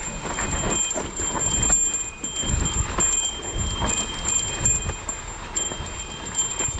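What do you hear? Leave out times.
Specialized Kenevo SL electric mountain bike descending a dry, loose dirt singletrack: tyres rumbling over dirt and rocks, with irregular knocks and clatter from the bike over bumps. A faint steady high-pitched tone runs through it.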